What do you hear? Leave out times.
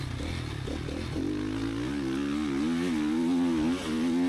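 GasGas 450 motocross bike with a built race engine, its single-cylinder four-stroke ridden hard.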